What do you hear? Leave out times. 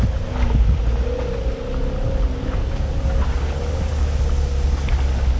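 A 4x4 pickup truck driving on an off-road trail: a steady low engine and drivetrain rumble with wind noise on the microphone.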